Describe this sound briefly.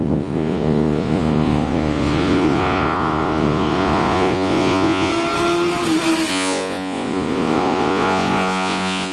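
Racing motorcycle engines running hard on track. Their pitch climbs under acceleration and drops in steps as the gears change.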